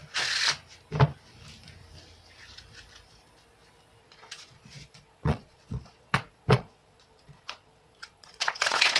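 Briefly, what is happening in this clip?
A tarot deck being shuffled by hand: irregular bursts of card rustle, with several sharp taps of the cards in between.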